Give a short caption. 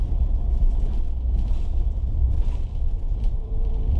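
Volvo B9TL double-decker bus under way: a steady low rumble of its six-cylinder diesel engine and road noise, the engine note shifting as the bus changes speed, with scattered light rattles.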